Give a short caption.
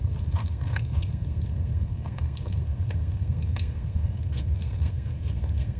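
Paper and craft materials being handled close up: scattered small clicks, taps and rustles at an irregular pace, over a steady low hum.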